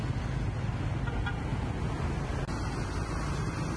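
Street traffic: motorcycle engines passing close, over a steady low engine rumble.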